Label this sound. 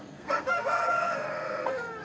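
rooster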